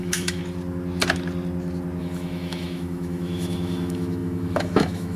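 A few sharp metallic clicks as the spring clips on a VW air cleaner housing are worked loose by hand, the last and loudest near the end, over a steady machine hum.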